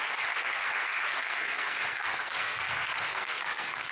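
Audience applauding, a dense patter of many hands clapping that slowly eases toward the end.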